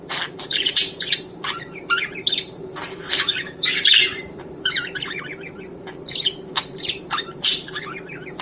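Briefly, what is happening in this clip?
Pet budgerigar chatter: a continuous run of short, high chirps, squeaks and warbles, with a faint steady hum underneath.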